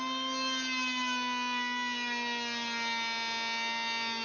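Electric hand planer running as it planes a Douglas fir panel: a steady, high motor-and-cutterhead whine that sags slightly in pitch as it cuts.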